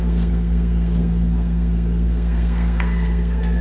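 Window air conditioner running with a steady low hum, with a few faint clicks and a brief faint high squeak about three seconds in.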